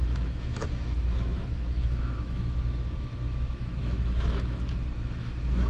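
Refrigerant line set being pulled through a ceiling: a steady low rumble with a few short scrapes and knocks.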